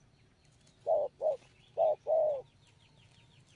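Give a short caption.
Spotted doves cooing in short phrases of two or three low notes.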